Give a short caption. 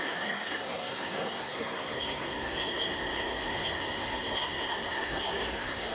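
Steady chorus of chirping insects.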